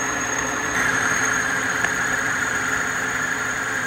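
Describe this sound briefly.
Metal lathe running while a boring bar cuts steel inside a bore, a steady machine hum with a high cutting whine.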